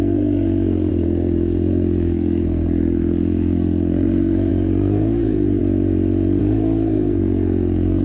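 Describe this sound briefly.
Yamaha Warrior 350 ATV's single-cylinder four-stroke engine running under load.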